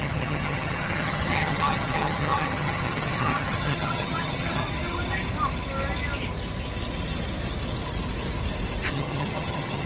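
A steady low rumble of an idling vehicle engine, with faint voices talking indistinctly.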